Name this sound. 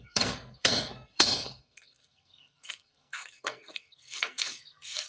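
hammer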